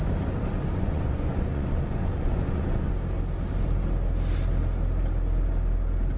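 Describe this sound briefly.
Steady low rumble of a car on the move, engine and tyre noise heard from inside the cabin.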